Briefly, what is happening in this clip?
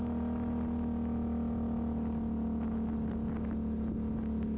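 ATV engine running steadily at a constant engine speed.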